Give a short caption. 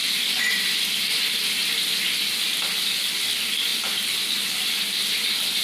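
Steady sizzle of potatoes shallow-frying in butter in a pan on a gas stove.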